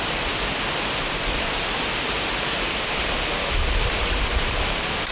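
Bee smoker being puffed at a package of bees: irregular low puffs starting about three and a half seconds in, over a steady outdoor background with a few short high bird chirps, and a sharp click near the end.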